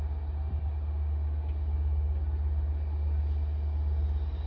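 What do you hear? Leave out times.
Steady low rumble of trains at a station: an LIRR diesel locomotive drifting slowly in toward the platform, with a parked M7 electric railcar standing alongside.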